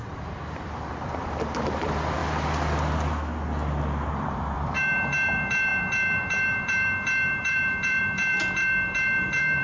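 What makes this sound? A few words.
crossing bell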